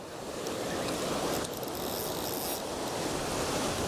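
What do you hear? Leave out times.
Fishing reel winding hard against a hooked fish, a dense fast mechanical clicking of the reel.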